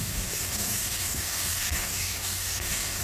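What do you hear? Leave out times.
Pet turtle walking on a wooden floor.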